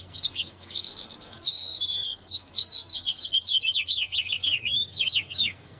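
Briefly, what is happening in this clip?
A songbird singing long phrases of fast, high twittering notes, in about five bouts broken by short pauses.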